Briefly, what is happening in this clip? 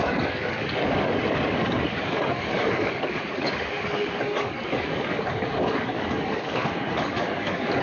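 A train running on rails, its wheels clicking over the rail joints.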